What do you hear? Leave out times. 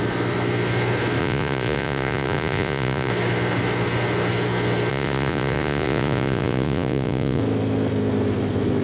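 Road vehicle engine running steadily at speed under a loud rush of wind noise.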